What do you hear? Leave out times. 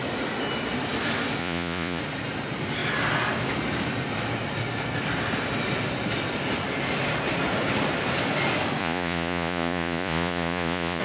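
Double-stack container well cars rolling past close by: a steady rumble of steel wheels on rail, with a few sharp clacks scattered through it.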